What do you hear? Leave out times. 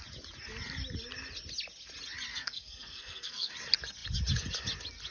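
Livestock bleating calls now and then, with birds chirping and bouts of low rumble on the microphone.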